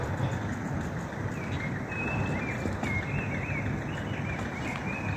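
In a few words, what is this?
bird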